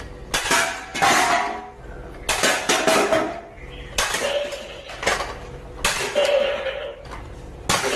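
A string of sharp knocks and crashes of hard objects, about eight at uneven spacing, some with a brief ring after them.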